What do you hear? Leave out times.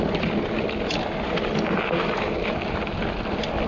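Mountain bike ridden over a dirt trail: a steady rush of tyres on dirt and a low rumble.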